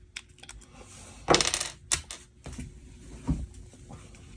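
Small metal pieces clinking: a loose motor magnet knocking against the locomotive's metal chassis and side plate. A short rattling clatter comes about one and a half seconds in, a sharp click just after, then a few lighter knocks.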